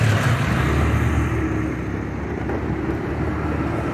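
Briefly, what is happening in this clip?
Vehicle moving slowly along a street: a steady low engine and road rumble.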